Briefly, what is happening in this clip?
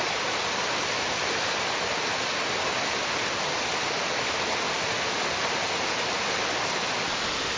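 Mountain waterfall cascading down rocks: a steady, even rush of falling and splashing water.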